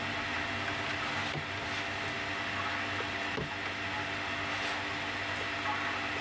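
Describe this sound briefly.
Steady mechanical hum and hiss of workshop room noise, with four short sharp knocks from a leather strip and glue brush being handled on a workbench.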